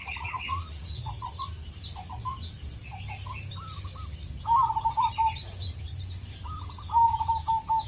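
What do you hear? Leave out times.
Birds calling in a zebra dove (perkutut) aviary.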